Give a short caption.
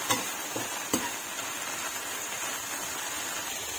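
Drumstick leaves and anchovies sizzling steadily in a nonstick wok as they are stir-fried.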